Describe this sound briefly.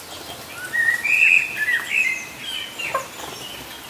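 Domestic chickens clucking among scattered chirps of small birds: many short calls coming and going, with a few sharper sounds in between.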